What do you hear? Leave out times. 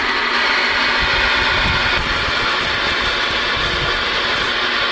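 Galaxy DX-2547 CB base station receiving band static through its speaker.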